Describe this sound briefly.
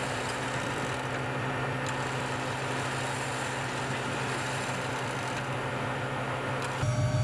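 Off-road vehicle crawling up rock.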